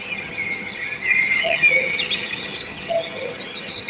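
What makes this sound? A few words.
bird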